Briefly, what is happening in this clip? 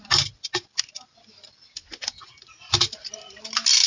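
Hands working the parts of a bamboo slingshot: scattered sharp clicks and knocks of wire and rubber tubing against the bamboo.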